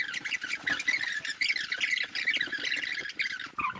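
Birds chirping: a dense run of many short, high calls in quick succession that starts and stops abruptly.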